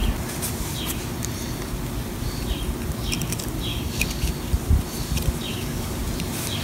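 Soft clicks and light handling noises of small lawn mower carburetor parts being fitted together by hand, the needle and seat and float going in, with one duller knock about five seconds in, over a low rumbling background and faint high chirps.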